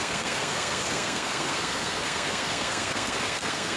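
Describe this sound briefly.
Tropical rainforest ambience: a steady hiss with a faint high insect drone and a few short high chirps.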